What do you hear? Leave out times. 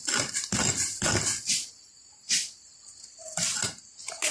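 A small hand pick chopping and scraping into dry soil and leaf litter, digging out a metal-detector target: a run of irregular sharp strokes.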